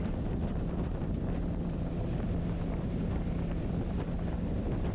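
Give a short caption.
Bass boat outboard engine running at full throttle on a top-speed run near 70 mph: a steady low drone under heavy wind buffeting on the microphone.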